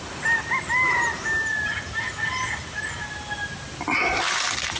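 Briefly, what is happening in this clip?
Roosters crowing faintly, several long calls that sag slightly in pitch.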